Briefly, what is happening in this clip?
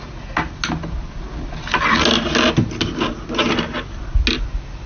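Handling noise from a cardboard sign with a wire hanger being moved about on a worktable: scattered taps, clicks and rubbing, with a few sharper knocks.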